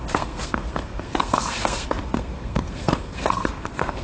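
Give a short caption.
Tennis ball hit against a practice wall.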